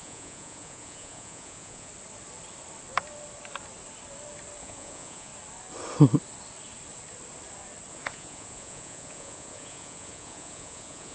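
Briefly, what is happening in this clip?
A steady, high-pitched insect drone throughout.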